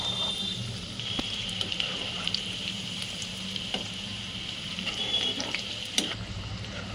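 Spice-coated potato pieces deep-frying in hot oil on high heat: a steady sizzle, the pieces turning golden and nearly done. A metal slotted spoon stirring them gives a few sharp taps, the loudest a little past five and a half seconds in.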